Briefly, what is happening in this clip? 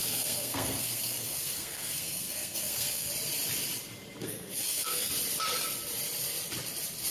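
Drill press boring holes through painted steel bars.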